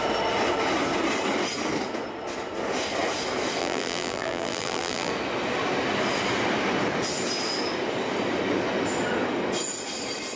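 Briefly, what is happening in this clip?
Container freight train running through a station behind a diesel locomotive.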